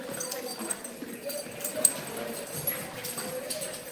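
A West Highland white terrier puppy and a Havanese puppy play-fighting: faint scuffling with scattered light clicks, and one sharper click about two seconds in.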